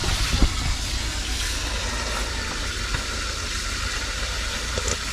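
Pot of soup cooking on the fire, giving a steady hiss.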